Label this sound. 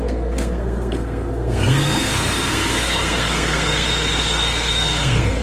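hand dryer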